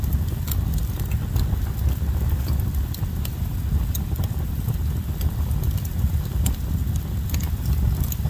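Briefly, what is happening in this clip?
Wood campfire of split logs burning, crackling with occasional sharp pops.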